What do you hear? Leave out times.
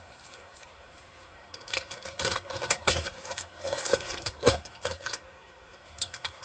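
Small metal scrap parts clinking and clattering as they are handled and dropped on a workbench.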